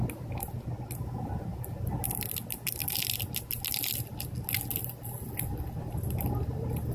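Steel needle tool scratching a groove into half-set plaster, heard as a run of fine gritty scrapes and clicks that are densest from about two to four seconds in.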